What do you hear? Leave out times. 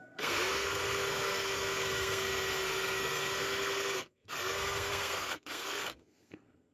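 Power drill boring a hole in wood with a spade bit.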